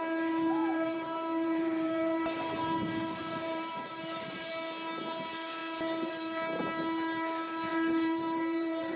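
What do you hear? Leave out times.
Wooden ox cart 'singing': the solid wooden axle turns with the wheels and rubs against its wooden bearing blocks, giving a continuous whining drone that holds one pitch.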